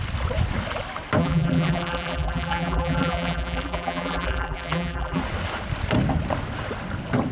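Canoe paddles dipping and pulling through the water during a race, under steady wind rumble on the microphone, with a few sharp knocks of paddle against hull.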